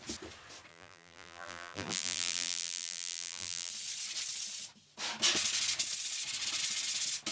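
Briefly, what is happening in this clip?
Woodworking shop sounds.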